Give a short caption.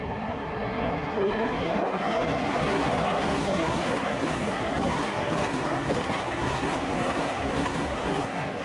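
Passenger trains on the main line.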